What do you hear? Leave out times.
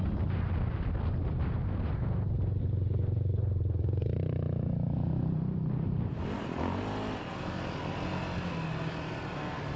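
Yamaha single-cylinder four-stroke off-road engine being ridden hard on a dirt trail. The revs climb and drop repeatedly through the gears, over a steady rush of wind and trail noise.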